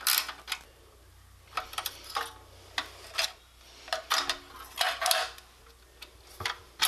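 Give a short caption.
Ratcheting wrench clicking in short runs as it loosens the governor arm clamp nut on a small single-cylinder engine, with light metal clinks and scrapes from the governor parts being handled.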